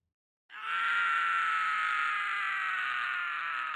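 A man's long cry of pain, starting just under a second in and sagging slowly in pitch as it goes on: the yell of someone just struck by a crossbow bolt.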